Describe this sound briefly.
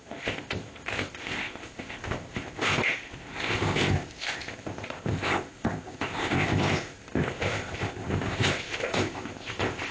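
A cardboard shipping box being opened by hand with scissors.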